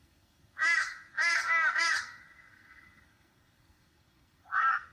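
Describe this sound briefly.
Crow cawing.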